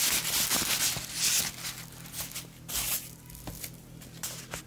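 Plastic bag rustling and crinkling as hands pull it open, with scattered clicks of packaging being handled. It is busiest in the first two seconds, then thins to occasional faint clicks.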